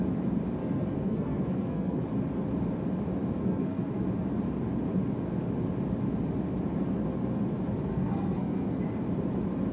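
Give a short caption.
E2-series Shinkansen traction motors whining as the train brakes into a station, heard inside the car.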